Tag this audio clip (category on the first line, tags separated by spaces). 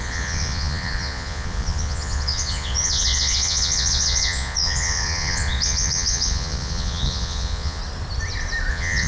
Soundscapes > Nature
phenological-recording field-recording natural-soundscape soundscape alice-holt-forest nature meadow raspberry-pi